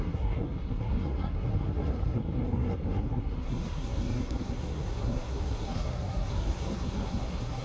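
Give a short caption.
Wind rushing and buffeting over the microphone during a fast road-bike descent: a loud, steady rumble with hiss.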